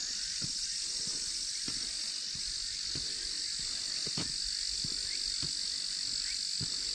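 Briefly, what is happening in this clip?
A steady, high-pitched chorus of summer insects, with footsteps on the mountain road underneath at a walking pace.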